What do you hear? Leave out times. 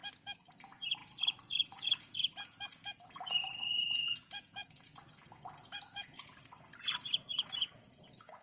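Asian glossy starling calling: a busy stream of sharp, high chirps and whistles, including runs of quick sliding notes. The same phrases come round again and again.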